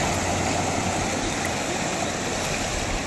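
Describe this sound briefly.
Steady sea surf washing in the distance, with wind blowing on the microphone.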